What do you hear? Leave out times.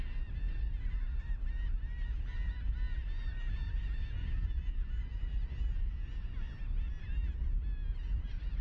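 A flock of gulls calling, many squawks overlapping, over a steady low rumble.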